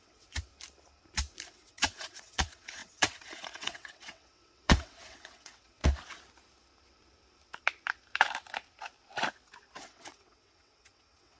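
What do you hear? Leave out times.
Fresh bamboo shoot husks being stripped off by hand: irregular bursts of crackling, tearing sheaths.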